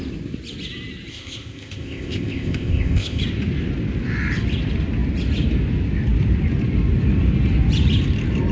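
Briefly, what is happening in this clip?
Birds chirping and trilling repeatedly over a loud low rumble.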